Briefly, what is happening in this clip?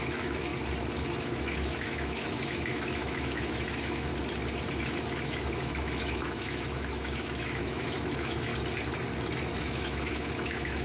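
Hot oil sizzling and bubbling steadily around several whole fish frying in a pan, with fine crackling throughout. A steady low hum runs underneath.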